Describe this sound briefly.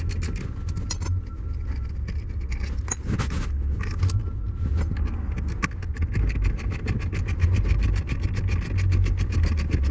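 Hand ratchet wrench clicking rapidly and evenly as it is worked back and forth to back out steering-column mounting bolts.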